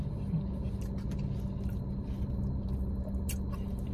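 Soft chewing of a mouthful of food, with a few faint clicks of a fork, over a steady low hum in a car cabin.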